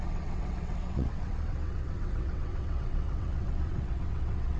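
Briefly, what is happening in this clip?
Case 850L bulldozer's diesel engine running steadily, heard from inside the operator's cab.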